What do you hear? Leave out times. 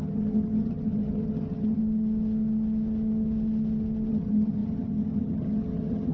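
Kawasaki ZX-10R's inline-four engine running at a steady highway cruise, holding one even pitch with no gear changes, over loud wind and road rush.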